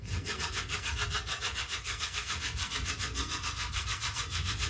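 Spirit box radio scanner sweeping through stations, a hiss of static chopped into rapid, even pulses several times a second, with no words coming through.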